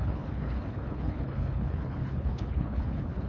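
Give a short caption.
Steady low rumble of vehicle noise, an even drone with no breaks or changes.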